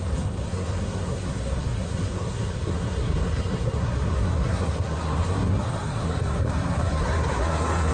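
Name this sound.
tractor engine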